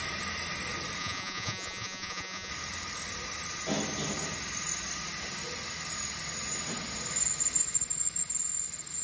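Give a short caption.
Special-purpose drilling and tapping machine running, with a steady mechanical hum and hiss as its spindle heads work a clamped part.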